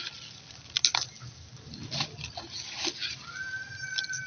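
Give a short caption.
A flock of pigeons feeding on scattered grain on a stone tile floor: irregular sharp pecking taps and scuffles, with a few wing flutters.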